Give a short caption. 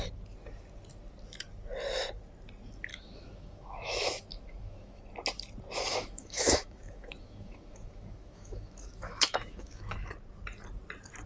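Close-up eating sounds.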